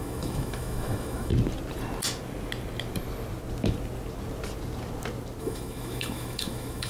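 A man puffing on a lit tobacco pipe: faint, scattered lip smacks and small mouth clicks as he draws on the stem, with a dull knock about one and a half seconds in and a few sharper ticks.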